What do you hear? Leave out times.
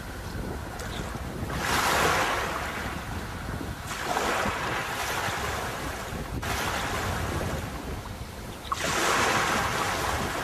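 Sea waves breaking and washing up a beach.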